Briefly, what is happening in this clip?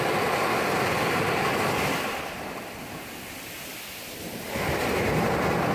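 Small waves breaking and washing up a sandy beach.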